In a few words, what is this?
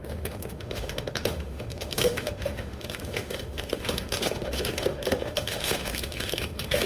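plastic bag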